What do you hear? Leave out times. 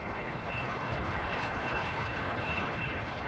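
Intermodal freight train rolling past very slowly: a steady rumble and grind of the cars on the rails.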